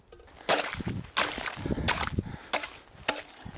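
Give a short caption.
A hatchet chopping into the frozen river's ice and snow.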